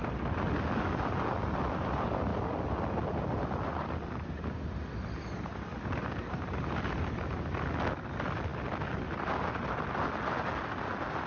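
Wind rushing over and buffeting a phone's microphone held out of a moving car's window, over steady road and traffic noise.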